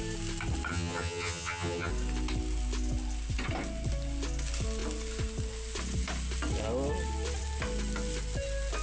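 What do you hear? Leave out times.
Cooked rice sizzling as it is stir-fried in a non-stick wok, with a wooden spatula scraping and tossing it in frequent clicks and scrapes. A background tune of held notes plays underneath.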